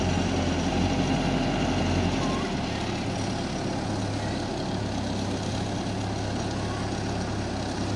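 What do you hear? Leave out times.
Caterpillar TH63 telehandler's diesel engine running steadily, its speed shifting now and then as it handles crates of roof tiles.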